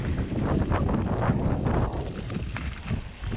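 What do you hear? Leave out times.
Mountain bike riding down a dirt trail: wind rushing over the microphone, with tyre noise and frequent short knocks and rattles as the bike goes over bumps.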